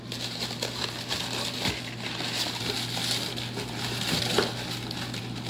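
Packing material rustling and crinkling as hands dig through a shipping box, with small irregular clicks and shuffles. A steady low electrical hum runs underneath.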